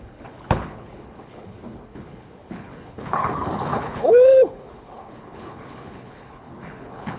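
A Storm HyRoad bowling ball lands on the lane with a sharp thud about half a second in. About two and a half seconds later the pins crash for roughly a second, followed by a short vocal exclamation.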